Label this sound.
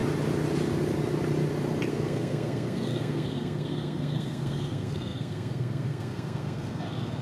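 traffic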